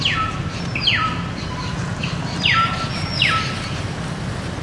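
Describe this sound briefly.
A bird calling in short notes that sweep steeply down in pitch.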